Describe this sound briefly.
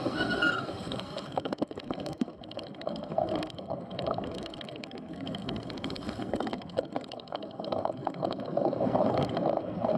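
Cyclocross bike ridden hard over a rough race course, heard from a camera mounted on it: a continuous rattling rush of tyres, frame and drivetrain, broken by knocks from bumps in the ground.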